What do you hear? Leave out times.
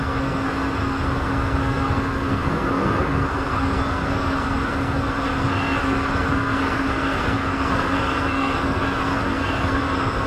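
Jet ski engine running at a steady pitch, over a constant rushing noise.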